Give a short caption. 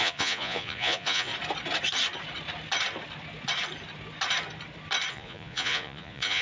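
Diesel pile hammer driving a 500 mm round precast concrete pile.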